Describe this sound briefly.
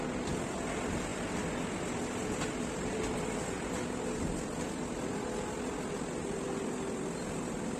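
Steady mechanical din of a cement-bag loading conveyor running, with a few short sharp knocks scattered through as bags come down the metal slide plate into the truck.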